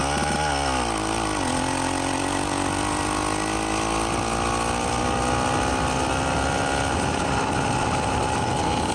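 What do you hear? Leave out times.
Small two-stroke engine of a motorized bicycle running under way.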